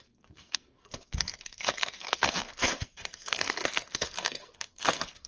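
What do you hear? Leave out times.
Foil wrapper of a 2019 Bowman Chrome baseball card pack being torn open by hand. A few light clicks come first.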